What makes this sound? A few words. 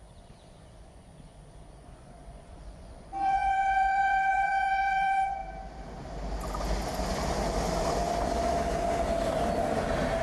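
train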